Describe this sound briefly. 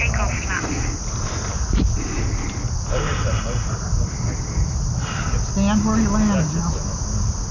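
Steady high-pitched chirring of an insect chorus.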